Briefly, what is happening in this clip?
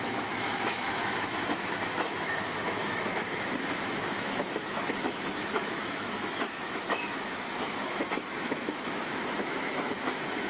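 Passenger coaches of a diesel-hauled train running past close by at speed: a steady rumble with sharp wheel clicks over the rail joints.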